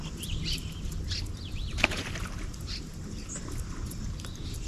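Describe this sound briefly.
Open-water ambience on a lake: a steady low rumble of wind and water around the boat, with faint, scattered bird chirps.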